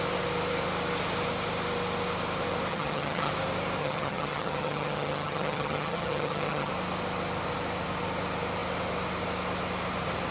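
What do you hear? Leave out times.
John Deere tractor engine running steadily at constant revs while driving the hydraulics that raise a tipping trailer to unload grain.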